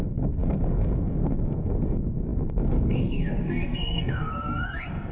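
Loud wind buffeting the microphone. A little over halfway through, a person whistles a short run of sliding notes that dip and rise, lasting about two seconds.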